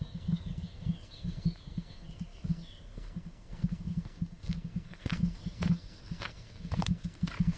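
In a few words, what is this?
footsteps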